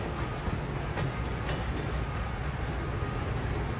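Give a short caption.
Passenger train cars rolling past, steel wheels rumbling and clicking over the rail joints.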